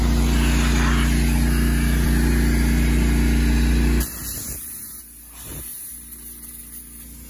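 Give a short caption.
Vacuum cleaner motor running steadily with a low hum.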